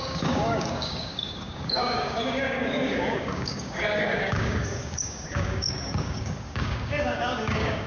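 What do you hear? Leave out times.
Basketball bouncing repeatedly on a hardwood gym floor during play, echoing in a large hall, with players' voices calling out over it.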